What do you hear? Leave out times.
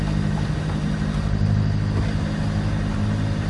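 A sailing yacht's inboard engine running steadily, heard from inside the cabin as a low drone whose pitch shifts slightly now and then. A steady wash of noise lies over it.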